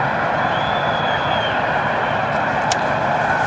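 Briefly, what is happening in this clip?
Steady murmur of a large football stadium crowd, as heard on a TV broadcast.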